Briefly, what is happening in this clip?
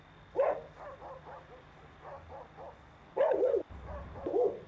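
A dog barking.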